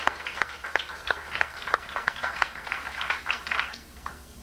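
A small group of people applauding, separate hand claps that thin out and stop about four seconds in.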